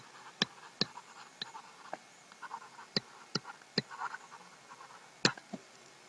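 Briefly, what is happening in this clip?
Pen stylus writing on a tablet surface: faint, irregular clicks and light scratching as each stroke is made.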